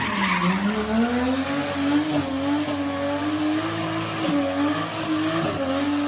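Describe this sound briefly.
Cars doing burnouts: an engine held at high revs with the pitch wavering up and down, over the hiss and squeal of spinning tyres.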